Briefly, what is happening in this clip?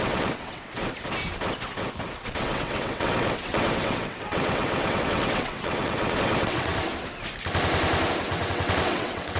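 Rapid automatic gunfire in long, sustained bursts, with single shots mixed in, like a firefight.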